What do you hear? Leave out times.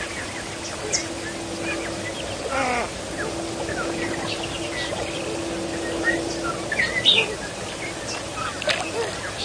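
Waterbirds calling at a wetland.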